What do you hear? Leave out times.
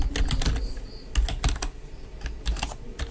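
Typing on a computer keyboard: a run of irregularly spaced, soft key clicks.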